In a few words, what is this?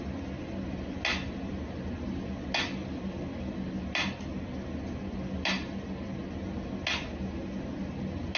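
metronome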